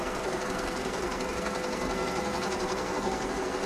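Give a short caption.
WM210V variable-speed bench lathe running with its chuck spinning, a steady machine hum with a pronounced whine.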